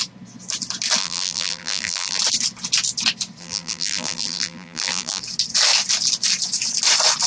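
Foil wrapper of a Panini Origins football card pack crinkling and tearing as it is pulled open by hand: a dense run of crackles, loudest in the second half.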